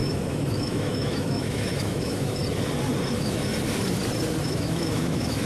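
An insect, likely a cricket, chirping steadily in short high notes, a little more than two a second, over a low steady rumble of background noise.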